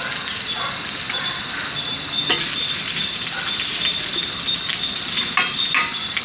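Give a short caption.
A roti frying quietly in oil on a cast-iron tawa over a wood fire.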